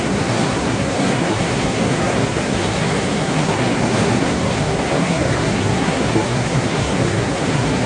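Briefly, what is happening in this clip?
Mountain stream rushing over rock ledges in small white-water cascades, a steady, even rush of water.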